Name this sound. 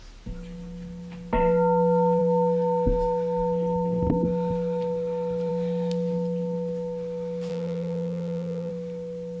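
bowl bell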